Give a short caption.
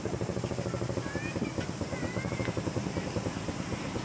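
A motor engine running steadily with a fast, even pulse.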